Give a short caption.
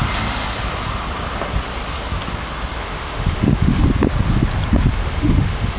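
Wind buffeting the camera microphone.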